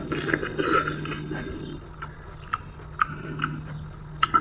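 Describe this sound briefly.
A person chewing and crunching food close to the microphone.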